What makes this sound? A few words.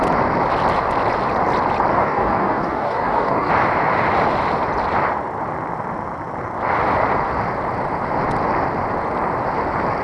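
bicycle riding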